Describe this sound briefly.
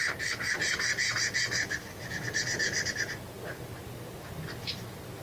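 Felt-tip marker squeaking and scratching on sketchbook paper as it colours in with quick back-and-forth strokes, in several runs of rapid ticks separated by short pauses.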